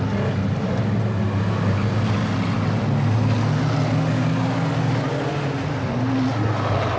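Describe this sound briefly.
Several banger-racing vans' engines running and revving together as the vans race around an oval track, their pitch rising and falling.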